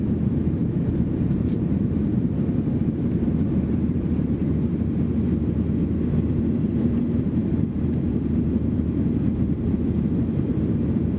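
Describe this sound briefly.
Steady cabin noise of a Boeing 737-800 climbing after takeoff, heard from a window seat: its CFM56-7B turbofans running at climb power, a constant deep rush with a steady low hum.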